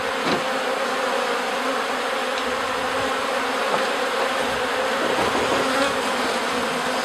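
Steady buzzing hum of a 3-pound package of honey bees, a dense cluster inside a screened wooden shipping cage, with a few faint clicks.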